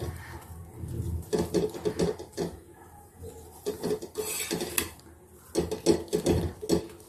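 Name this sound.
spatula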